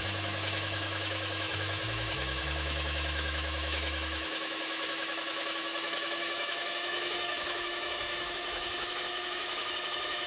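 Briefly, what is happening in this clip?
Electric airless paint sprayer's pump motor running with a steady whine.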